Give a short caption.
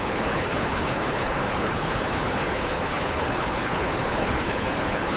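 Steady rush of airflow over the onboard camera of an Eachine Micro Skysurfer RC plane in flight, with a few faint steady tones from its electric motor and propeller underneath.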